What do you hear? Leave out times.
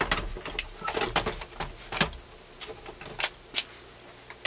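Irregular clicks, knocks and clatter of a Dual 1228 turntable being handled as its platter is lifted off and its deck is tipped up out of the wooden plinth.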